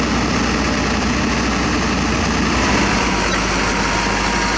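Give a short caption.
Heavy diesel engines of a self-loader truck and a tracked excavator running at a steady idle.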